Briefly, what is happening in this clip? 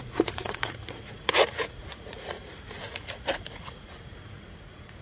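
Plastic wrapper and paper lid of an instant ramen cup crinkling and tearing as it is opened by hand, a run of short rustles and crackles.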